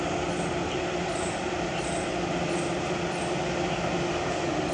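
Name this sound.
machine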